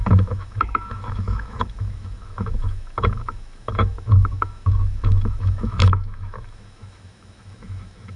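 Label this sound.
dirt bike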